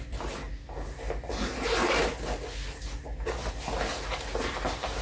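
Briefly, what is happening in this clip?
Nylon camp-chair carry bag being unzipped and opened by hand: faint fabric rustling and zipper runs.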